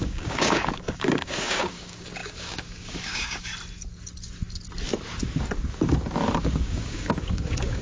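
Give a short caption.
Fishing kayak on the water: irregular knocks and splashes against the hull and gear being handled, over a low rumble.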